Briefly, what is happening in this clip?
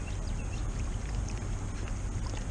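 Wind rumbling on the camera microphone over quiet lakeside ambience.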